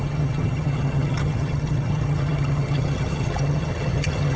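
Wind noise on the microphone over waves washing against a pier, with a steady low hum underneath and one sharp click about four seconds in.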